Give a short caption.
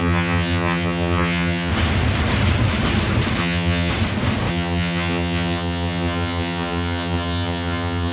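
Covered hopper cars of a grain train rolling past on steel rails: a steady rumble of wheels on track, with repeated clicks as the wheels cross rail joints.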